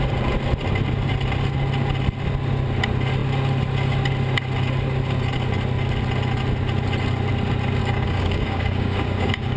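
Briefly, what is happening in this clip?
Polaris RZR XP 900 side-by-side's twin-cylinder engine running at low speed as it creeps over a rough trail, its note stepping up and down as the throttle is eased on and off.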